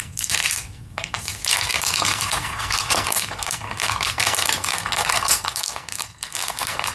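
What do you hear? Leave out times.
Packaging of a chocolate box being unwrapped by hand: clear plastic film and a metallic printed paper wrapper crinkling and tearing.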